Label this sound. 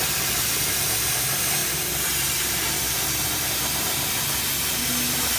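plasma cutter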